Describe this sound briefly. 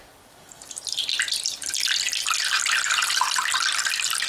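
Water pouring from a plastic watering can into a planter box packed with greenery, trickling and splashing as the container fills.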